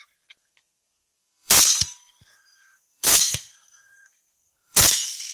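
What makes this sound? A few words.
rifle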